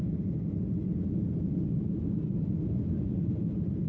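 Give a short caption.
Boeing 737 cabin noise during the climb after takeoff: a steady, loud low rumble of the jet engines and rushing air, heard from inside the cabin at a window seat.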